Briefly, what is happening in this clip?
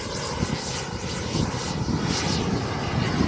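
Small gas-turbine engine of a radio-controlled model jet in flight, its whine fading and falling slightly in pitch as the jet climbs away. Gusts of wind buffet the microphone.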